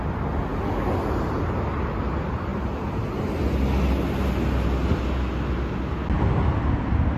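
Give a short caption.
Wind blowing across the microphone, a steady rushing with a heavy low rumble, over street traffic noise.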